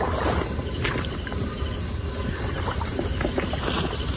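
Night-time insect chorus: a steady, high, evenly pulsing trill of chirping insects, with a few faint knocks.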